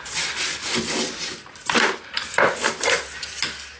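Handling noise from someone working by hand overhead while standing on a wooden bed base: soft rubbing and scraping, with three sharp knocks about two, two and a half and three and a half seconds in.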